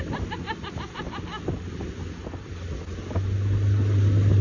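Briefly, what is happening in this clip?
Mercury outboard motor of a tow boat running at speed, with water rushing in the wake and wind buffeting the microphone.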